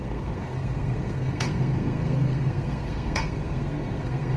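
A metal spoon mixing chicken marinade in a stainless steel bowl: three sharp clicks of the spoon against the bowl, over a steady low hum.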